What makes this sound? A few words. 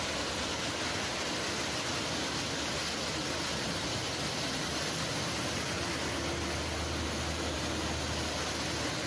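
noise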